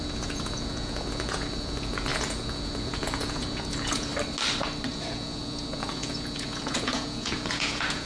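Thin plastic water bottle crackling and clicking in the hand as she drinks from it, with one louder crack about four and a half seconds in and a run of small clicks near the end.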